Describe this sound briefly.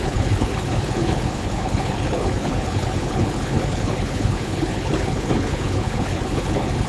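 Replica NZR Model T Ford railcar under way on the rails, heard from inside its cab: a steady, unbroken engine and running noise with a faint constant whine.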